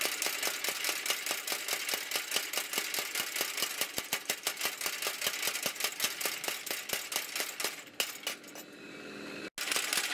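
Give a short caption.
Hand hammers striking red-hot steel on an anvil as axe heads are forged.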